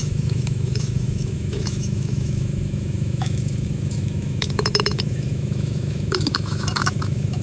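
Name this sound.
utensils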